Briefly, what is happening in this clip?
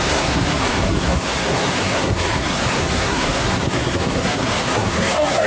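Ocean surf breaking and washing into the shallows: a steady rush of water.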